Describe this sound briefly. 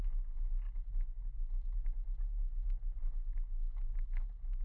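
Land Rover Defender 90 driving through deep mud and water-filled ruts, heard from inside the cab: a steady low rumble of engine and drivetrain, broken several times by bursts of splashing as mud and water spray against the body.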